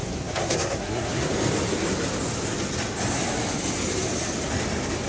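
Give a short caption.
Freight train cars rolling past: a steady rumble and clatter of steel wheels on the rails.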